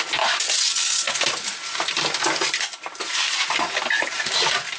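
Hands working at the base of a built-in washing machine: a busy run of irregular clicks, light knocks and rustling.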